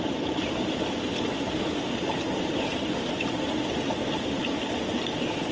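Steady rush of running water, like a nearby stream, with a few faint light clicks over it.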